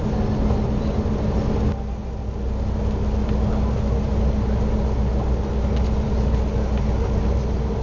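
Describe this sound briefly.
Steady in-cab running noise of a DAF XF truck on a wet road: engine drone with a steady hum, plus tyre hiss.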